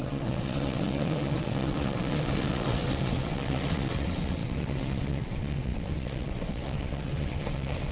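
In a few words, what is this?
freight train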